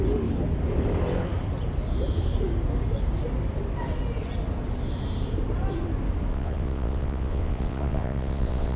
Pl. Georges Clemenceau, Aix-les-Bains, France - Le triangle des pigeons
Trois cèdres délimitent un triangle refuge pour les pigeons, un verdier et quelques moineaux complètent l'avifaune, dans les véhicules de passage on distingue le bruit de moteur caractéristique de la voiturette sans permis fabriquée à Aix, l'Aixam.
Auvergne-Rhône-Alpes, France métropolitaine, France, 9 July, 11:45